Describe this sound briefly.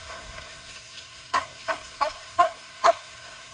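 Patties frying in oil in a cast-iron pan.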